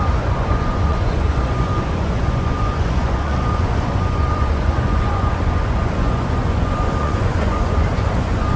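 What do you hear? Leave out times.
Steady low outdoor rumble with a thin high-pitched tone that cuts in and out.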